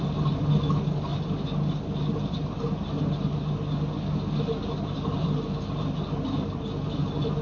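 Steady low hum with faint higher steady tones over a soft hiss: the background noise of the recording, with no voices.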